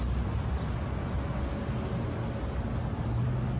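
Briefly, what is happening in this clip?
Road traffic on a wide city boulevard: a steady rumble of passing cars.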